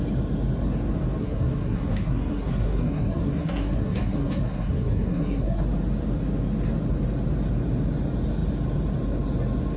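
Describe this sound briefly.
Onboard running noise of a Sydney Trains electric suburban train travelling between stations: a steady rumble of wheels on rail.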